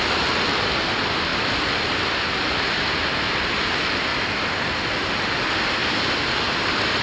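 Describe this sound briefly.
RS-25 liquid-hydrogen/liquid-oxygen rocket engine firing steadily in a ground hot-fire test: a loud, continuous rushing noise with no break.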